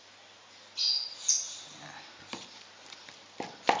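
A short high-pitched squeak about half a second in, then several light clicks of a metal spoon against a plastic jug as thick bait paste is stirred.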